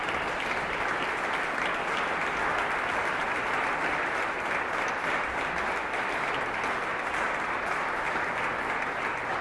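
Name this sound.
applause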